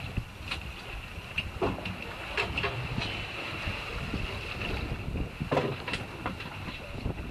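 Steady hum aboard a party fishing boat, with a constant high whine and wind on the microphone. A few short clicks and knocks are scattered through it, the strongest about five and a half seconds in.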